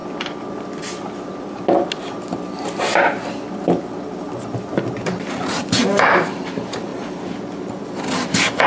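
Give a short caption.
Kitchen knife cutting through raw pumpkin and knocking down onto a wooden cutting board.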